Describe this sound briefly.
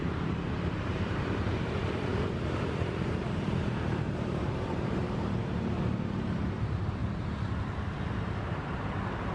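Airliner turbofan engines running on the ground as the jets taxi: a steady low rumble with a broad rushing hiss.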